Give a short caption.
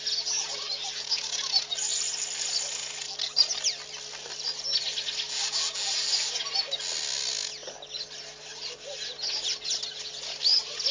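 Wild birds calling and chirping.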